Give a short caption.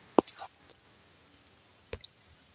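A few short, faint clicks with quiet between them.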